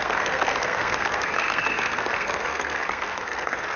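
Theater audience applauding: many people clapping together in a steady, dense patter.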